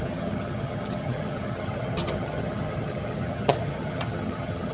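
Butter knife spreading butter on toast, then clinking once, loudest, when it is set down on a ceramic butter dish, with a couple of lighter clicks around it. A steady appliance hum runs underneath.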